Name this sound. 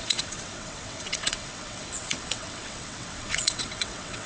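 socket wrench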